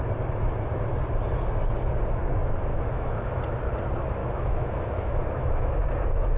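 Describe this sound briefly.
Saudia Boeing 787 Dreamliner's jet engines running at low thrust as it rolls along the runway.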